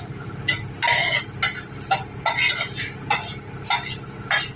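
A spoon scraping and knocking thick custard vermicelli out of a cooking vessel into a glass bowl, about a dozen short, quick scrapes in a row.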